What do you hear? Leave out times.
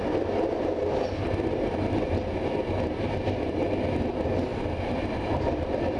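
Electric train running at speed, heard from the driver's cab: a steady rumble of wheels on the rails with a constant hum, and a few faint clicks.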